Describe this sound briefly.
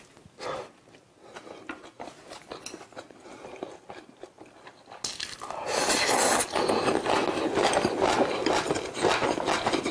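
Close-miked chewing of home-cooked Korean food: rapid, crisp crunching and mouth sounds.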